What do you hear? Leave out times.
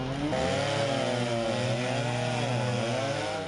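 Stihl two-stroke chainsaw running hard and cutting through logs, its pitch dipping and rising as the chain bites into the wood.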